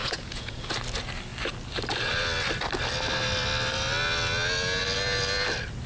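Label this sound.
toy truck motor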